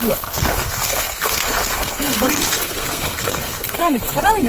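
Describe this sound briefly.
Splashing of a person running through shallow water, short sharp splashes over a steady wash, with a man's brief wordless calls a few times.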